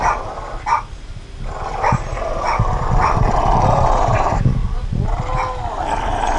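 Dog growling in play while tugging on a rope toy, in long rough stretches broken by two short pauses for breath.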